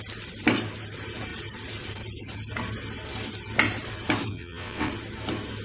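Spatula stirring onion-and-spice masala frying in oil in a kadai: a steady sizzle with sharp knocks and scrapes of the spatula against the pan every second or so.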